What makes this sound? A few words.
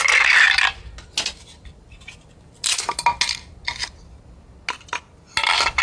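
hand saw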